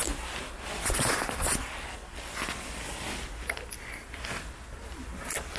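Handling noise of a float rod and spinning reel: a few short sharp clicks and rustles, the loudest pair just over a second in and another near the end.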